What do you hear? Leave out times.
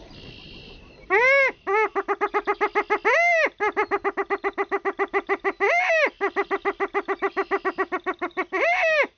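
Greater prairie-chickens calling.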